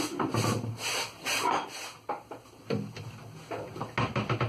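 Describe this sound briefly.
Off-screen kitchen handling sounds.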